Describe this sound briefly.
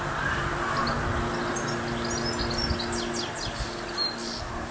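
A bee buzzing with a steady low hum as it strains at a nail blocking its nest hole in the brick wall.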